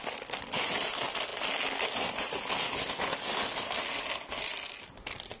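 A plastic bag of Lego pieces crinkling and rattling as it is opened and emptied, the loose plastic bricks clattering out onto the tabletop. The crackle thins to a few scattered clicks near the end.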